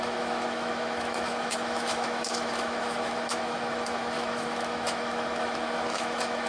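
Scissors snipping through stiffened, baked grosgrain ribbon curls: short sharp clicks at irregular intervals, over a steady low electrical hum.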